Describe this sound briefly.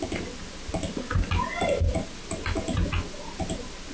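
Scattered clicks of a computer mouse and keyboard keys pressed one at a time.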